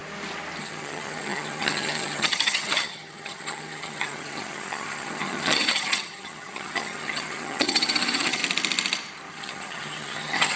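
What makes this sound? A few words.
hydraulic breaker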